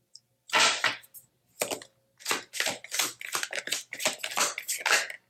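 A deck of tarot cards being shuffled by hand: one loud papery swipe about half a second in, then a quick run of card flicks and clicks.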